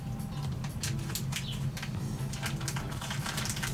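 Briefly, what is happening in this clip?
Scissors snipping through the edge of a vacuum-sealed plastic bag: an irregular run of short, sharp snips with plastic crinkling.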